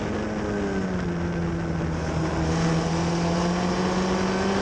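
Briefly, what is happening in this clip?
Onboard sound of an F1600 formula car's four-cylinder engine running hard at high revs.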